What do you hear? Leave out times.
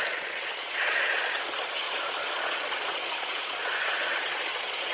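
Small woodland stream running over rocks, a steady rush of water.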